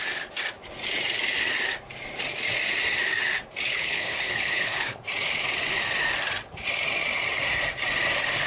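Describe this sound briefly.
A long-handled turning tool cutting a large spinning block of pale wood on a lathe: a rasping hiss of shavings coming off.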